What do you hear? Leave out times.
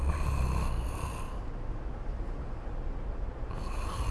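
A man snoring: two long snores.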